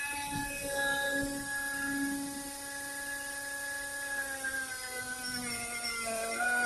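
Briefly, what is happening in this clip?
A man humming to himself in long, held notes.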